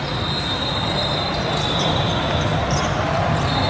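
Basketball bouncing on a gym court amid the steady noise of a game in a large hall.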